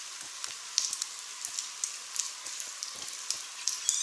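Light rain pattering: a steady hiss with scattered soft, irregular taps of drops.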